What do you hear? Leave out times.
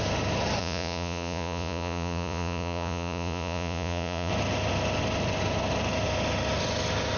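Fire truck engine running steadily at idle, a constant hum with a steady drone over it.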